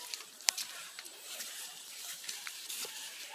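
Rustling of a head-carried bundle of freshly cut Napier grass, with footsteps through grass: scattered sharp crackles over a steady high hiss.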